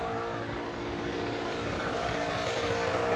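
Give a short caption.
Burnout car's engine held at high revs with the rear tyres spinning on the strip; the revs dip and climb back several times.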